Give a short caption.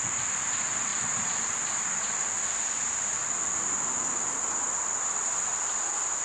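Outdoor insect chorus.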